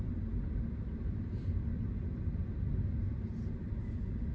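Steady low rumble of tyre and road noise heard inside the cabin of a moving Tesla electric car.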